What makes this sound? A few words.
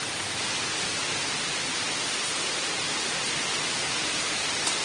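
noise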